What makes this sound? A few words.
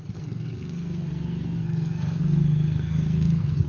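vehicle engine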